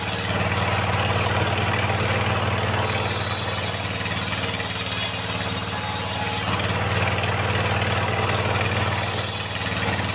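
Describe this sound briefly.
Engine-driven mobile circular sawmill ripping mahogany boards into rafters. The engine runs steadily throughout, and a high whining hiss comes in each time the big circular blade is in the wood.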